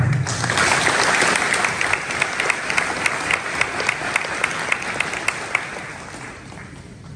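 Audience applauding. The applause swells about half a second in, with single sharp claps standing out at a steady pace, and dies away over the last couple of seconds.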